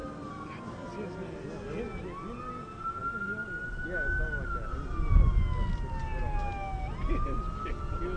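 A siren wailing, its pitch rising slowly, then falling for a few seconds before jumping back up near the end. Voices chatter underneath, and a low wind rumble on the microphone grows loud from about halfway through.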